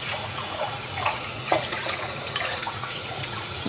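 Kitchen tap running water over red lentils in a mesh sieve as they are rinsed, with a few light clicks. The water cuts off suddenly near the end.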